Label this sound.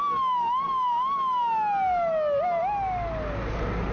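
fire engine siren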